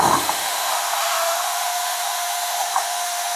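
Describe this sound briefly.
Heat gun running steadily, its fan blowing with a steady whine, as it heats a strip of HDPE plastic for welding.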